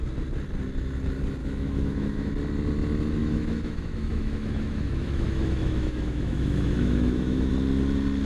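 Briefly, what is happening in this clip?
BMW R1250 GS boxer-twin engine under way on the road, its note rising and falling several times as the rider accelerates and eases off, over a steady low rumble of wind and road noise.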